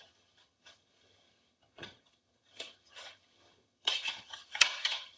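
Rustling and light knocks of a Fox Proframe full-face helmet being pulled on, then 100% Armega goggles being stretched over it and settled onto the face, with a sharp click about four and a half seconds in.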